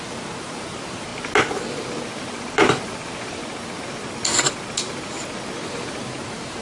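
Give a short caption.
Chopsticks clicking and tapping against a ceramic plate and porcelain spoon while picking up pieces of food: a handful of sharp, separate clicks.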